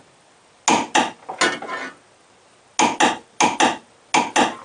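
Ratchet clicks of a torque wrench swung back and forth in short, cramped strokes, tightening an upper control arm bolt. They come in several short runs of a few clicks each.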